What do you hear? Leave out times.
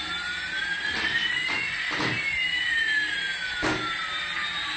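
Jet-engine-like whooshing hiss with two whistling tones that sweep across each other, one rising steadily while the other falls.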